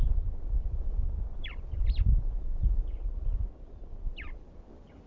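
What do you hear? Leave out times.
Wild birds calling.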